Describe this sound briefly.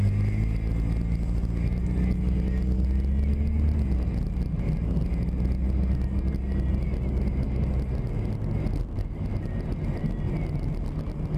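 Car engine and road noise while driving slowly.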